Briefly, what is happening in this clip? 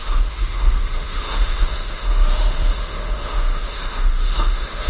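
Wind buffeting the microphone in uneven gusts, over the hiss and splash of water streaming past a windsurf board's hull as it sails across choppy sea.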